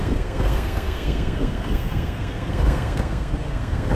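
Low, uneven rumble of passing motorbike traffic on a city street, with wind buffeting the microphone.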